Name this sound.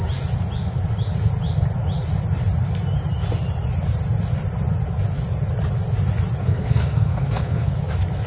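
insects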